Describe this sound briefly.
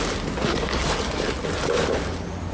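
Plastic wrapping crinkling and rustling as it is handled.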